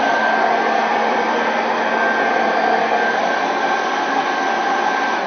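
Hand-held hair dryer blowing steadily: a rush of air with a thin high whine over it. Near the end the whine stops and the sound eases a little.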